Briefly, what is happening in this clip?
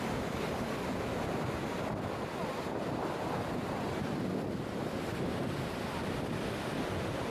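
Pounding storm surf from a hurricane swell, breaking steadily, with high wind buffeting the microphone.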